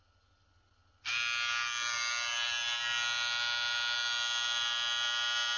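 Wahl Cordless Detailer hair trimmer switched off, then switched back on about a second later with one touch, its motor and blade running with a steady buzz.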